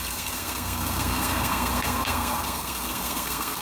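Two light clicks about two seconds in, a quarter second apart, as a watercolour brush taps the palette while darker greens are mixed, over a low steady room hum.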